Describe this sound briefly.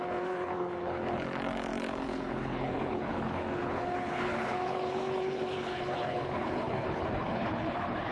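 Several racing trucks' engines running hard around a short oval track. The overlapping engine notes rise and fall as the trucks lap and pass.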